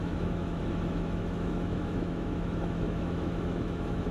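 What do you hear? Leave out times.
Side-by-side UTV engine running while driving.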